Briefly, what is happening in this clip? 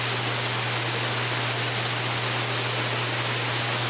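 Steady rain pattering on a porch roof, an even hiss that does not let up, with a steady low hum underneath.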